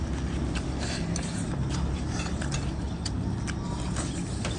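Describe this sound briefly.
Two people eating: spoons clicking against plates and mouth clicks from chewing, many short sharp ticks at irregular times, over a steady low hum.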